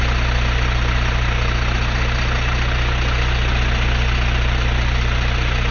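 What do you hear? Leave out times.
A large engine idling steadily, a low, even drone.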